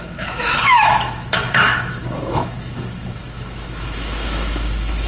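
Thin metal pop-up lift rod scraping and clicking against the chrome faucet body as it is dropped into the hole at the back of the faucet: a short falling squeak about a second in, then two sharp clicks close together.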